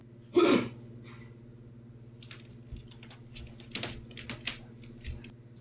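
Fingers tapping irregularly on a slim computer keyboard, with scattered key clicks from about two and a half seconds in, over a steady low electrical hum. A single louder bump comes about half a second in.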